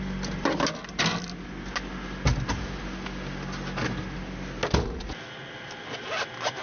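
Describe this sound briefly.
Repeated clicks, knocks and clinks of cookware and camp kitchen gear being handled in a truck camper's kitchen.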